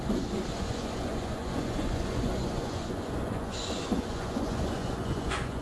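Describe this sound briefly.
Passenger train running along the track, heard from an open window of the moving coach: a steady rumble of wheels on rails with a few sharp knocks from the rail joints and brief high wheel squeal.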